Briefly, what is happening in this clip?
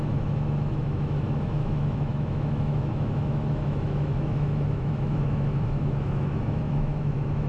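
Tractor engine pulling a grain cart, running at a steady speed as a continuous low hum.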